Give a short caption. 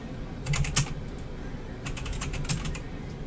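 Typing on a computer keyboard in irregular runs of clicks with short pauses, over a steady low hum.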